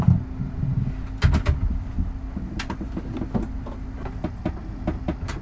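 Scattered knocks and clicks of work inside a boat's wooden nav table: cable being coiled and gear shifted about in the locker, heaviest near the start. A steady low hum runs underneath.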